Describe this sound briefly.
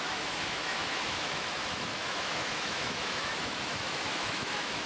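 Salt Creek Falls, a tall waterfall, heard close to its base in the spray: a loud, steady rush of falling water. Gusts of wind buffet the microphone.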